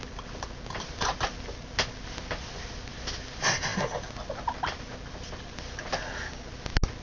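Wet kissing and lip-smacking sounds: a run of short, irregular smacks and clicks over a steady hiss, with a burst of a girl's laughter about three and a half seconds in. The sound cuts out for an instant near the end.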